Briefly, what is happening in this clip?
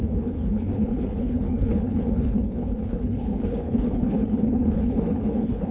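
Steady wind rushing over a bike-mounted camera's microphone, mixed with road bike tyres rumbling on tarmac at racing speed.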